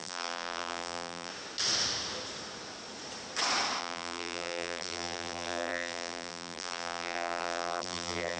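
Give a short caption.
Feet landing hard in repeated box jumps.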